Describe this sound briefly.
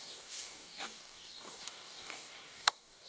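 Pork being stirred with a ladle in an aluminium pot of bubbling dark sauce: wet sizzling and sloshing, with a couple of sharp clinks of the ladle against the pot.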